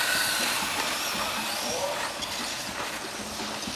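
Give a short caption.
Electric 4x4 short course RC trucks racing on dirt: the motors and drivetrains whine, rising and falling in pitch as the trucks accelerate and pass.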